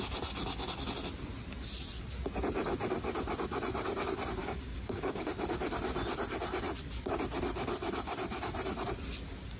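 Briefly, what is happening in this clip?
Wax-based Prismacolor coloured pencil shading on smooth paper.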